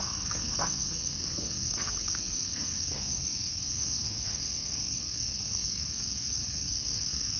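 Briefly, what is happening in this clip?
Steady high-pitched chorus of cicadas.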